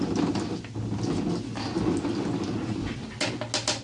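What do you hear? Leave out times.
Water draining and dripping from boiled spinach through a plastic colander into a basin as a spatula presses and stirs the leaves. A few sharp knocks from the spatula against the colander.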